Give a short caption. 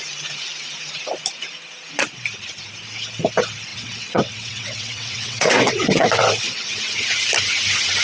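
Machete blows chopping and splitting firewood logs.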